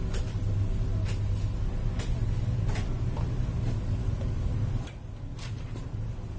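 A steady low mechanical hum with sharp clicks about once a second; the hum falls away about three-quarters of the way through.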